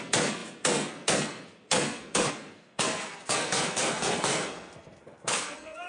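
Rifle fired in quick single shots at close range, about two a second, each crack followed by an echoing tail. The shots break off briefly about two and a half seconds in, resume, and a man shouts near the end.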